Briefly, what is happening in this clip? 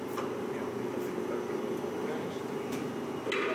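Dough divider machinery running with a steady hum from its built-in vacuum pump.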